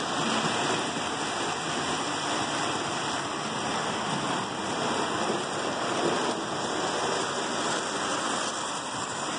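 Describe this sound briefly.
Steady whirring rumble of several Lionel O-gauge model trains running at once on their metal three-rail track.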